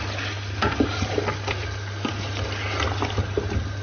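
A wooden spoon stirring chunks of potato through a simmering, sizzling spice masala in a large metal pot, the spoon scraping and knocking against the pot several times, loudest about a second in.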